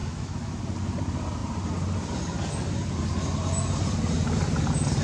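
A low, steady engine rumble that grows a little louder toward the end.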